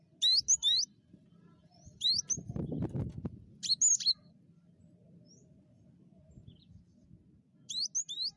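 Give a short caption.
Cinereous tit (glatik batu) calling actively.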